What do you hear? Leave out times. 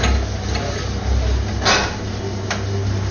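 Rim-straightening machine running with a steady low hum as it turns a bent steel car wheel against its pressing roller. Scattered metallic clicks and knocks come through.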